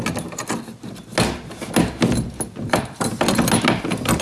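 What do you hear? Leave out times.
Irregular clicks and knocks, with a few louder thunks, as a kayak seat frame and its cam locks are worked by hand into the hull's molded plastic seat rails. It is a fiddly fit that takes some fussing.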